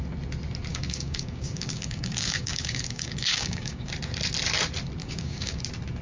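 Crinkling and tearing of a foil trading-card pack wrapper being opened, in a few short rasps with the loudest about three and a half seconds in, amid small clicks of cards being handled.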